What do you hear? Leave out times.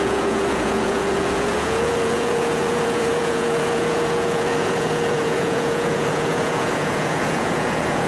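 Self-propelled four-row corn harvester running at work: a loud, steady drone of engine and machinery with a whine that steps up and down in pitch a few times.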